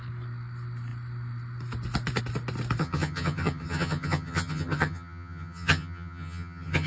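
Tarot cards being handled and shuffled in the hands: a run of quick, light clicks lasting about three seconds, then two sharper clicks near the end.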